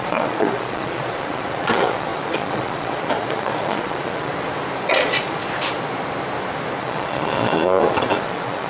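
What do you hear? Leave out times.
Hand saw cutting dovetails in a curly maple board.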